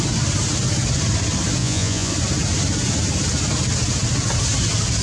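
Steady low rumble with a faint hiss over it: outdoor background noise, with no distinct calls or impacts.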